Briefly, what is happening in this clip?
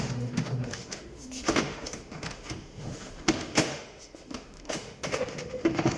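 Irregular plastic clicks and knocks from hands working the casing of an HP LaserJet 1320 laser printer, with its plastic side cover being pried and unclipped.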